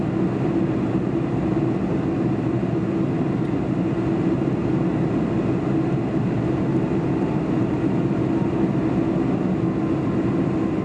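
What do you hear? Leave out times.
Cabin noise of a Boeing 747-400 in descent, heard from a window seat.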